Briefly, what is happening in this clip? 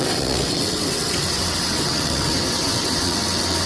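DeWalt 20V cordless drill boring a long drill bit through pressure-treated lumber.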